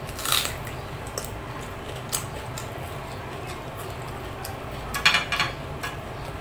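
Close-up eating sounds of rice and chicken curry eaten by hand: scattered short wet clicks from chewing and from fingers working the rice, with a quick cluster of them a little past the middle.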